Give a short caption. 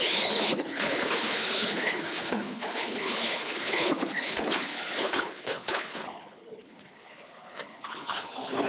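Radio-controlled monster trucks racing across a smooth tiled floor: motors whining and tyres squealing.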